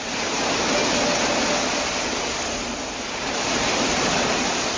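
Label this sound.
ocean waves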